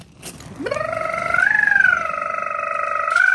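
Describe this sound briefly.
A person making a vehicle-engine noise with their voice while playing with toy cars.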